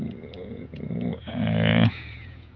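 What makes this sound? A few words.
keypad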